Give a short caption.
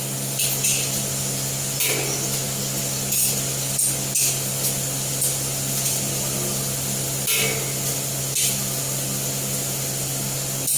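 Metal cooking utensil clinking and scraping against a wok as potato omelette patties are turned in the pan: about a dozen sharp, irregular clinks over a steady low hum.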